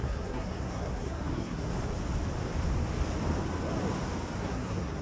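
Whitewater rushing and splashing around a round rapids-ride raft, with wind buffeting the microphone.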